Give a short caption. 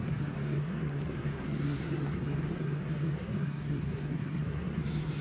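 A steady low engine hum that does not rise or fall.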